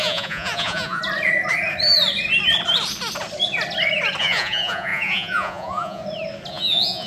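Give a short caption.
Caged laughingthrushes (khướu) singing and calling over one another in a dense run of whistles and chattering notes.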